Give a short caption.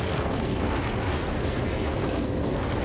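Motorcycle engine running at a steady cruise, its note drifting slightly up and down, under heavy wind noise on the microphone.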